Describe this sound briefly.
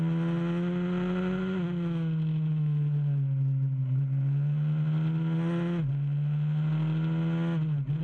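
Single-cylinder four-stroke engine of a 125cc supermoto pit bike at full throttle on track, heard from a camera mounted on the bike.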